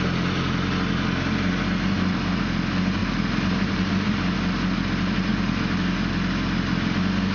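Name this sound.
motorcycle engine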